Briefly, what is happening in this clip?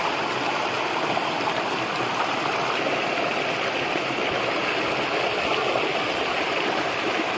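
A rocky stream rushing steadily over stones and small cascades.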